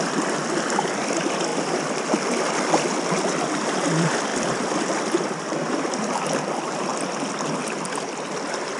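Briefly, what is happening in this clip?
Small fast river rushing steadily over a shallow stony bed.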